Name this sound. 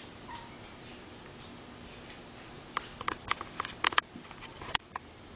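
puppy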